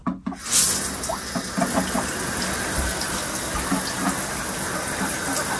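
Water from a shower head running steadily into a shallow pool of water in a walk-in shower stall, starting abruptly about half a second in.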